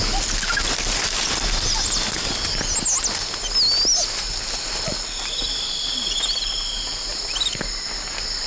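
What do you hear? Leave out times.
Rainforest ambience.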